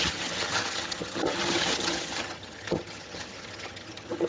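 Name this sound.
shrink-wrap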